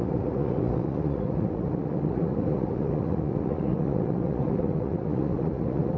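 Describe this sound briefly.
Airbus A321 cabin noise in flight: a steady drone of engines and airflow.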